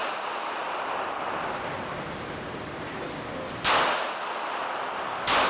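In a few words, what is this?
pistol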